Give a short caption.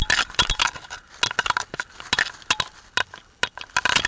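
Constant scraping, rustling and knocking of a pet camera worn by a Jack Russell terrier, rubbing against the dog's fur and its surroundings as the dog moves.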